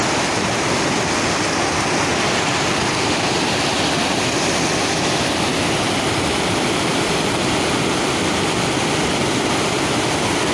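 Shallow, fast mountain river rushing over rocks in white-water rapids, a steady unbroken roar of water.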